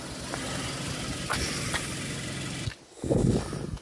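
A car engine idling with a steady low hum and a single click about halfway. The sound cuts off abruptly shortly before the end, followed by a brief louder muffled burst.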